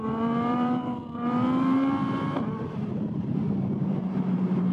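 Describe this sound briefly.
Yamaha naked motorcycle engine accelerating through the gears: the note climbs, dips briefly at each shift and climbs again.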